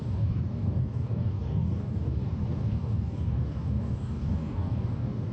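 Steady low road rumble inside a 2017 Ford Focus hatchback's cabin while it cruises at highway speed: tyre and engine noise.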